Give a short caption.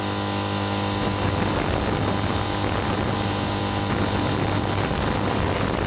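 Triumph Bonneville parallel-twin engine running at road speed under steady wind rush on the microphone.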